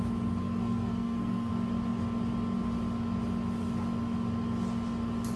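Steady mechanical hum of a room air conditioner: a constant low drone with a fainter, higher steady whine over an even hiss, and a brief faint click near the end.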